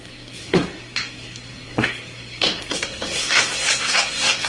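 Hand-twisted pepper mill grinding pepper over a pan, a fast run of short scratchy clicks from a little past halfway, after a few separate knocks near the start.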